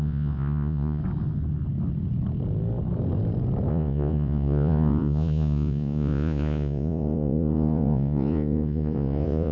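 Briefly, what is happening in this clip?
Youth racing ATV engines revving hard as several quads climb a dirt trail and pass one after another. Their pitch rises and falls repeatedly with the throttle.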